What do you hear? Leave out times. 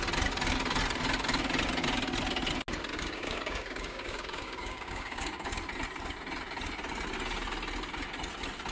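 Massey Ferguson 1035 DI tractor's three-cylinder diesel engine running, heard across several abrupt cuts at changing loudness.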